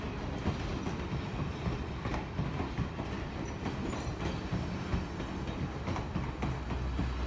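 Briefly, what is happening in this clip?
Nathan K5LA five-chime air horn on an FL9 locomotive sounding the grade-crossing signal.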